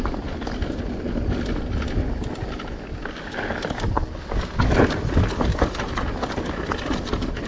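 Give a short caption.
Mountain bike descending a rocky, gravelly trail: tyres crunching over gravel and rock, with frequent small rattles and knocks from the bike over the bumps and a low rumble of wind on the microphone.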